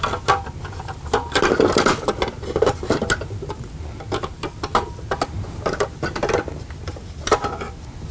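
Light clicks and knocks of clear plastic refrigerator ice-bucket and auger parts being handled and twisted apart, loudest about one and a half seconds in.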